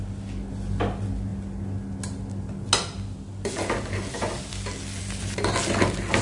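Metal spoon stirring and scraping rice, dal and vegetables frying in a pressure cooker pan, with a faint sizzle. A few clinks in the first half; from about three and a half seconds in, the stirring gets louder and continuous.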